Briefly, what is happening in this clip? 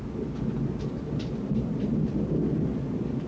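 Thunder rumbling steadily under falling rain.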